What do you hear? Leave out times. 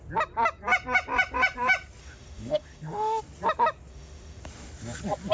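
Canada goose honking and clucking: loud runs of rapid, pitched honks in several bouts, with single calls scattered between them.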